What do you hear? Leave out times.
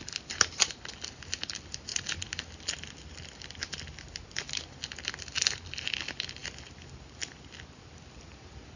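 Foam-bead slime being squeezed out of a plastic piping bag, crackling and popping in many small sharp clicks.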